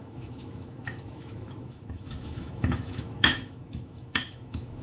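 Stone pestle grinding and crushing chilies, shallots, garlic and shrimp paste in a stone mortar (Indonesian cobek and ulekan), with a low grinding rub and irregular sharp knocks of stone on stone, the loudest about three and a half seconds in.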